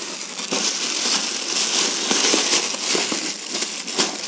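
Thin black plastic packaging bag crinkling and crackling as it is handled and pulled open around a boxed tool, a dense rustle full of small crackles.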